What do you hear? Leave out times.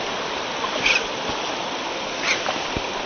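Steady rush of a shallow river running over rocks, with short high chirps and sharp clicks scattered throughout.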